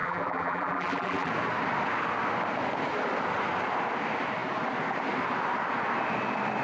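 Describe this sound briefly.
Siemens P2000 light rail train running, mixed with steady road traffic noise.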